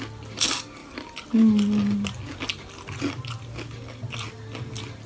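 Crunching of tortilla chips being bitten and chewed, with a short hummed "mm" about a second in.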